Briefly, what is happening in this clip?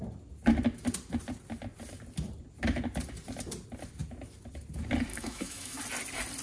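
Kitchen food-prep sounds: bowls and utensils knocking and scraping.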